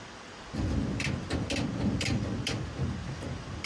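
Fine wire mesh (hardware cloth) being unrolled and handled, with a rough scraping rustle and about five sharp metallic clicks and snaps as the tightly wound roll springs and shifts.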